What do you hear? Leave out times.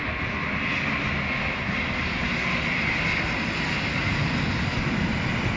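Airbus A350 jet airliner on landing approach flying past low, its two Rolls-Royce Trent XWB turbofans making a steady rushing noise with a high whine.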